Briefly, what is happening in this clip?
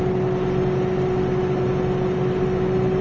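Kioti NX6010 tractor's diesel engine running steadily at working speed, driving a BH26 rotary cutter (bush hog) mowing clover. It is a constant, even hum that holds the same pitch and level throughout.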